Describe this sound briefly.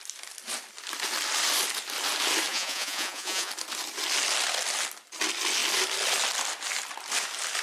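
Plastic packing wrap crinkling and crackling as it is pulled off and crumpled by hand, nearly without a break.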